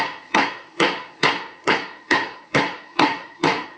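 Rubber mallet striking a metal snap-setting tool over an anvil, about ten even blows a little under half a second apart, each a sharp knock with a short ring. It is setting a new snap in leather with many light hits instead of one hard blow, so as not to bend the snap's post.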